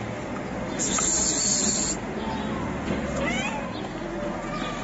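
A kitten meowing in short, high, rising calls. About a second in there is a loud hiss lasting about a second, the loudest sound here.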